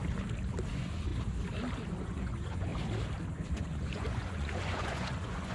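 Wind buffeting the microphone over lapping shallow water, a steady low rumble with a fainter hiss above it.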